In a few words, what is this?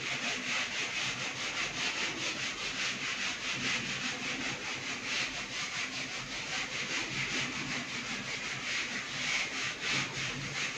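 whiteboard eraser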